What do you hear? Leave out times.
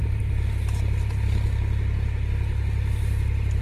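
A pan of fish curry on the stove under a steady low rumble.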